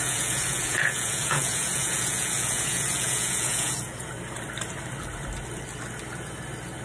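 Tap water running into a bathroom sink while soap is lathered in wet hands, with two short knocks about half a second in. The hiss drops noticeably about three and a half seconds in.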